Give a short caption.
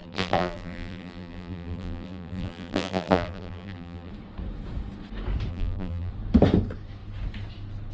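Plastic packaging being crinkled, torn and handled, with scattered clicks and knocks of objects on a hard floor.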